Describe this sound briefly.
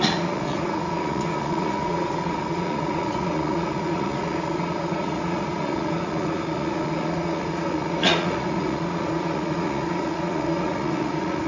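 A stainless steel coil winding machine runs in automatic mode, winding steel rod onto its mandrel with a steady mechanical hum.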